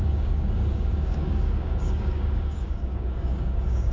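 Car cabin noise at motorway speed: a steady low rumble with an even hiss of tyres and wind.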